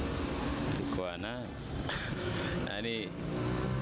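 A motor vehicle engine running close by, a steady low rumble, with a couple of short spoken murmurs over it.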